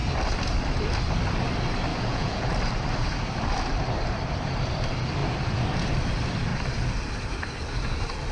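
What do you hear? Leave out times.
Wind rushing over the camera microphone and tyres rolling over a dirt trail as a Propain Tyee full-suspension mountain bike descends at speed, with frequent short knocks and rattles from the bike over bumps.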